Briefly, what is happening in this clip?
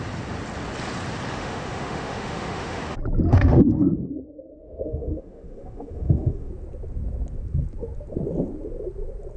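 Surf washing onto a sandy beach, with wind on the microphone.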